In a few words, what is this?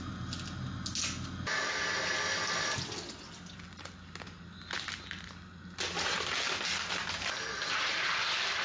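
water tap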